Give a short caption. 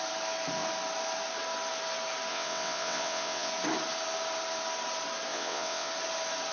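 Bissell Perfect Sweep Turbo cordless sweeper's motorized brush roll running with a steady whine as it is pushed over a vinyl floor.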